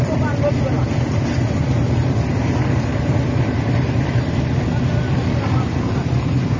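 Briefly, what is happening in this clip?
A steady low engine-like drone runs throughout without letting up, with faint voices in the background.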